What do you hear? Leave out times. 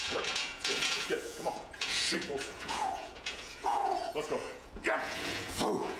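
A lifter straining through heavy lat pulldown reps on a chain-driven machine.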